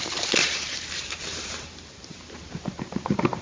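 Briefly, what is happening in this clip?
Clear plastic shrink-wrap being peeled off a smartphone box by hand.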